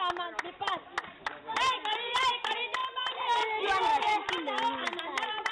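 Hands clapping many times in quick succession, with several voices singing and calling over the claps.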